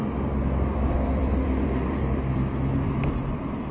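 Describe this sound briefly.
Street traffic.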